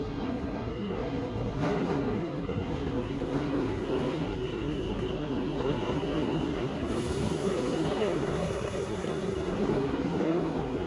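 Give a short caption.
New York City Subway R160 train running into the station: a steady heavy rumble of wheels on the rails, with several brief high wheel squeals as it slows along the platform.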